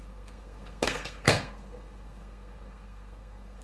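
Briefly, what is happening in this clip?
Scattered clicks and knocks from hands unplugging one e-meter calibration resistor and connecting the next.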